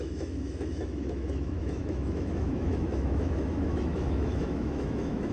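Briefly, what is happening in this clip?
A train running on rails.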